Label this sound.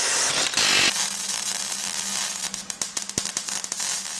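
car engine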